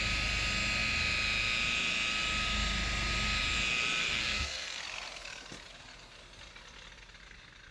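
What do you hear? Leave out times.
Electric rotary polisher with a wool pad buffing car paint to remove 1500-grit wet-sanding marks.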